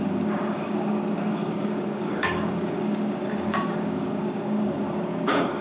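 A metal ladle clinking against a ceramic plate three times while sauce is spooned over a dish, the loudest clink near the end, over a steady low kitchen hum.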